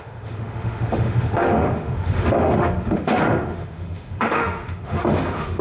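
Wooden boards knocking and clattering against one another as they are pulled from a stacked lumber pile: a series of about seven sharp wooden knocks, over a steady low hum.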